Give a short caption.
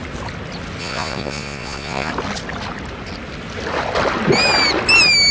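Shallow stream water lapping and splashing as an animal moves through it.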